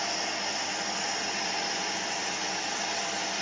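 Emco PC50 CNC lathe running steadily while its tool feeds along a spinning brass rod, taking a light turning cut. An even mechanical whine with several held tones, unchanging throughout.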